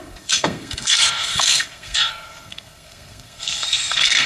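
Tools and small parts being handled on a workbench: a few sharp clicks and clinks with some scraping and rustling, as the soldering iron is taken out of its metal stand.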